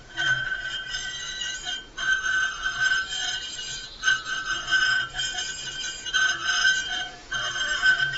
quarry, Marušići, Croatia - void voices - stony chambers of exploitation - iron, iron
9 July 2014